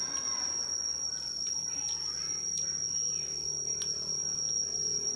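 Cricket singing a steady, unbroken high-pitched trill, with a few soft clicks of chopsticks and a spoon against dishes.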